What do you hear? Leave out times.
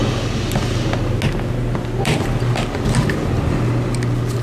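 Scattered small clicks and snips as the braided metal shield strands of a cable are trimmed back with a small cutting tool.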